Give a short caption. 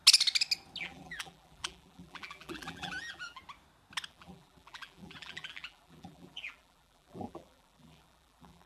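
Budgerigars chattering and warbling.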